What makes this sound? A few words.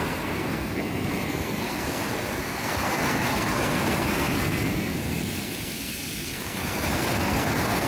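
ocean waves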